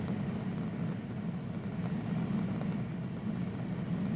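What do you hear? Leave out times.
Steady in-flight cabin noise of a Boeing 767-300ER: a low engine and airflow drone heard inside the cabin, even in level throughout.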